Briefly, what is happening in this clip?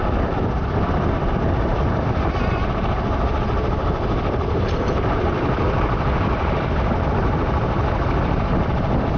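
Motorcycle running at a steady cruise on the road, its engine mixed with wind rushing over the action camera's microphone. The noise is loud and even throughout, heaviest in the low end.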